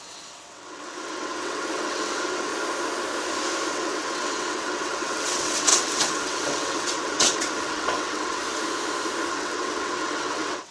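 Steady electrical machine hum and hiss with a few faint clicks, from the device that powers the circle laid on the floor. It starts about a second in and cuts off sharply near the end, as the circle is switched on and then off.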